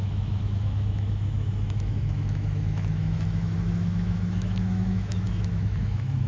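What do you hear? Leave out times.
Carburetted V8 of a Plymouth 'Cuda idling with a steady deep rumble.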